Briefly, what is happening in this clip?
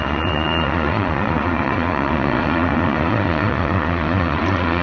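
Distant diesel-hauled freight train running steadily.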